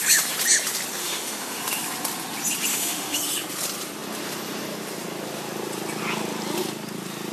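Long-tailed macaques scuffling in dry leaf litter, with a few short, faint monkey calls near the start. A motorbike engine running on the road grows louder in the second half.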